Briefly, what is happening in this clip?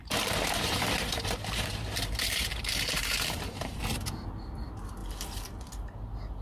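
Cooking sounds: a metal spoon scraping and knocking pasta in tomato sauce out of a saucepan into a glass dish, with wet slides and plops, clinks of the spoon and dish, and packets rustling.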